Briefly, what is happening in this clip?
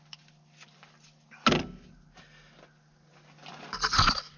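Handling noise as the camera is repositioned.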